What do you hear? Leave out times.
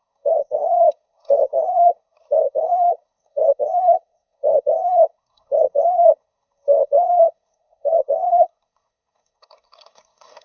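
Spotted dove cooing.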